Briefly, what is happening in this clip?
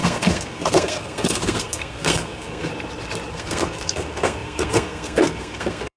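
Packing tape on a cardboard box being slit open with a small blade: irregular crackling, scratching and sharp clicks of tape and cardboard, with the odd tap of hands on the box.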